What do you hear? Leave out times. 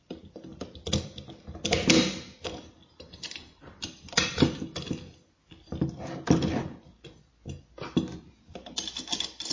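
Irregular clicks, knocks and rattles of a metal wheel guard and the plastic body of a Narex EBU 125-6 angle grinder being handled and fitted together on a wooden table.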